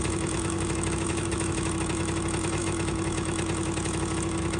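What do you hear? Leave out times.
A 1986 Yamaha Tri-Z's two-stroke single-cylinder engine is kick-started.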